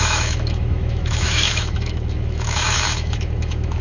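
Tractor engine running steadily under a rasping metallic noise that repeats about every second and a quarter, four times, as chains and a sickle-bar mower cutter bar hang from a lifting boom being raised.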